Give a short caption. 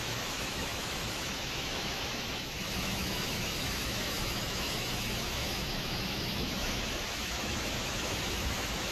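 Hurricane-force wind with torrential rain: a steady, dense rush of noise that does not let up.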